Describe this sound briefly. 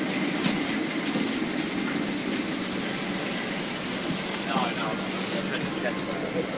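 Steady hum of an airliner cabin's air conditioning inside a parked Boeing 767 during boarding, with background chatter of passengers and a few faint clicks.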